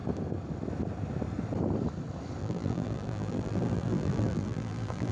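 Small motorcycle engines running at low speed on a dirt track, with wind buffeting the microphone as a low, uneven rumble.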